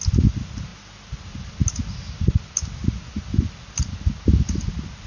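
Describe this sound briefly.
Computer keyboard being typed on: faint, irregular keystrokes in short bursts with brief pauses between them.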